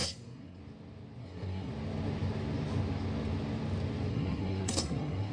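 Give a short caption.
Steady hum of a small electric fan.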